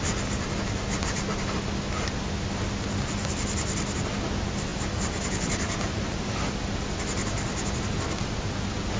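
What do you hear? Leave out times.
Coloured pencil (Prismacolor) scratching faintly on drawing paper in bouts of quick, short back-and-forth strokes, with short pauses between bouts as the shading is laid in.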